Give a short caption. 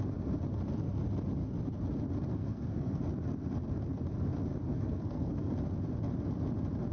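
Steady low rumble inside the cabin of a Boeing 777-300 taxiing: engine hum and airframe noise heard from a window seat.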